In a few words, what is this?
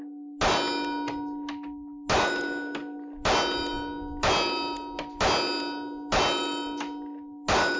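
steel target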